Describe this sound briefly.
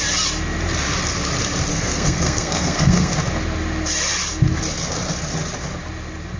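Ponsse Bear forestry harvester running, its engine a steady drone while the harvester head feeds a log through.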